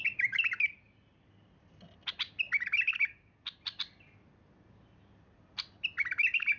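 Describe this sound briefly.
White-eared bulbul singing.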